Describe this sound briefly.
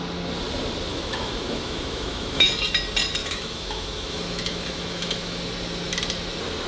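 Steady hum of metal-cutting machinery in a machine shop.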